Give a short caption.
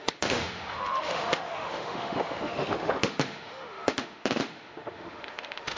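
Fireworks display.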